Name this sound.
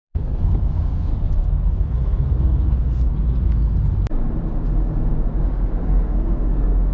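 car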